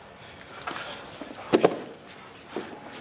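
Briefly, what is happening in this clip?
Grapplers scuffling on a rubber mat: a few scattered sharp slaps and thumps of bodies and hands.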